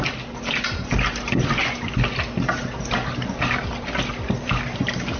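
Bare hands mixing seasoned raw chicken breast strips in a stainless steel bowl: irregular wet squelching and squishing as the meat is worked.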